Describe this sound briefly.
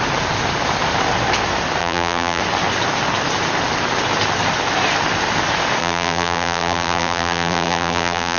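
Heavy rain falling steadily onto flooded pavement and standing water.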